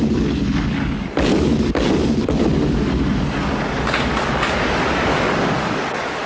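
Depth-charge throwers firing from a destroyer's deck: a sudden boom at the start and another about one and a half seconds in, over a dense low rumble.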